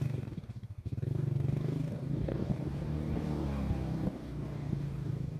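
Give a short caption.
Small motorbike engine running under way on a rough, narrow road.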